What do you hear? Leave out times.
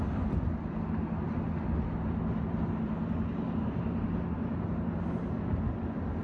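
Steady engine and road noise inside a moving car's cabin: a low, even hum under a constant rush.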